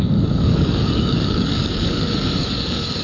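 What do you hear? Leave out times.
Rocket motor of a just-launched missile burning, a steady rushing roar that slowly grows fainter as it climbs, still under power before burnout.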